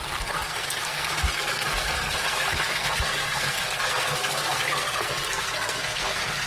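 Steady stream of water from an inlet pipe pouring and splashing into a plastic fish tank.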